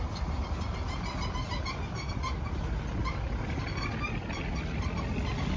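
Engine of a converted school bus (chicken bus) running loud and low as the bus pulls away over cobblestones, getting slightly louder toward the end.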